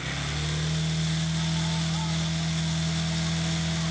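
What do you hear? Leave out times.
Electric sewing machine running at a steady high speed, stitching through fabric.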